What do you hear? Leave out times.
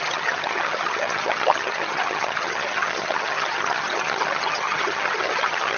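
Pond spillway waterfall pouring a sheet of water into a koi pond: a steady splashing rush that holds even throughout.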